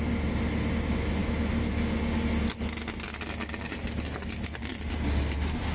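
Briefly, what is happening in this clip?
Holland mobile flash butt rail welding machine running, a loud steady mechanical drone with a deep hum.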